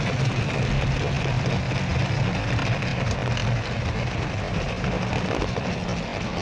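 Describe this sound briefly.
Model train running along the track, heard from a small camera riding on a wagon: a steady rattling rumble with a low hum underneath and a few sharp clicks.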